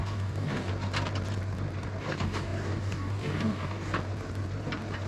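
Cat 307SSR mini excavator's diesel engine running at a steady speed, with irregular crackling and clicking on top throughout.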